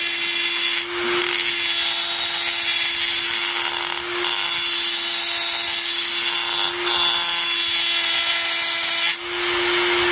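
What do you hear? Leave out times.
Dremel rotary tool running at a turned-down speed with a steady whine, its grinding bit cutting into the aluminium rifle chassis.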